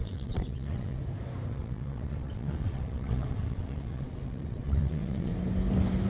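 Recycling truck's engine running with a steady low hum. From about four and a half seconds in it revs up, its pitch rising steadily.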